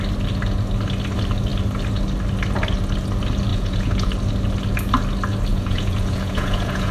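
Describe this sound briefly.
Chunks of marinated meat frying in hot oil in a pan, browning before the sauté, with a steady sizzle and crackle. A couple of sharp clicks stand out.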